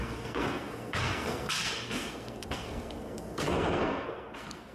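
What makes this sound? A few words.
footsteps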